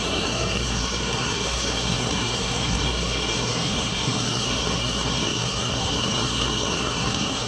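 Commercial refrigeration condensing unit running, its hermetic compressor giving a steady low hum with a steady high whine over it.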